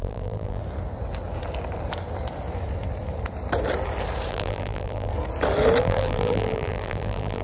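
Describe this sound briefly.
Onewheel electric board riding on pavement: a steady low rumble from the tyre and hub motor.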